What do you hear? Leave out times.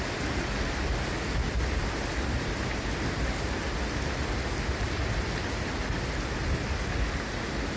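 Heavy rain falling steadily on leafy trees: an even, unbroken hiss.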